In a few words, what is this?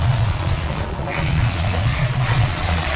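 fire jet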